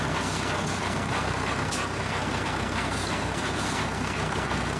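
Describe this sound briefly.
Caterpillar engine-driven generator set running at a steady speed, with a few light ticks over the engine sound.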